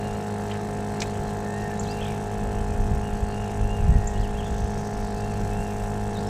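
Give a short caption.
Steady electric hum of a bass boat's bow-mounted trolling motor over a low rumble, with a few light knocks.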